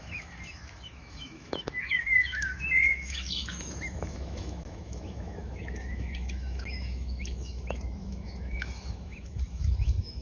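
Ducklings peeping, a cluster of quick high chirps about one and a half seconds in and scattered peeps after, over a low steady rumble.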